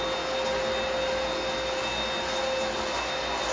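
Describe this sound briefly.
Eureka RapidClean Pro cordless stick vacuum switched on.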